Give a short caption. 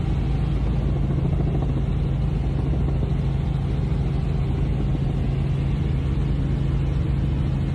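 Helicopter cabin noise in flight, recorded inside the cabin on a phone: a loud, steady drone of engine and rotor with a strong low hum.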